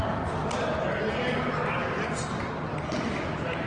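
A baseball landing in a leather glove with one sharp pop under a second in, over voices echoing in a large indoor hall.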